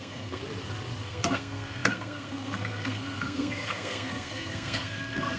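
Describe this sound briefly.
Steel ladle stirring and scraping masala in a pressure cooker, knocking against the pot's side every so often.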